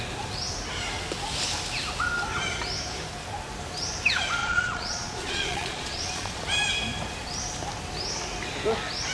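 Outdoor ambience of birds calling: repeated short high chirps and a few longer whistled calls, one sliding down in pitch about three and a half seconds in, over a steady background hiss, with a brief click near the end.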